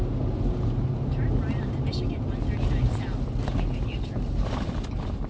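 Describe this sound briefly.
Steady low road and engine rumble inside the cabin of a moving vehicle.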